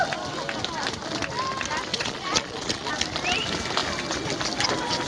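Several people talking and calling out in the open, with many short, sharp cracks scattered throughout.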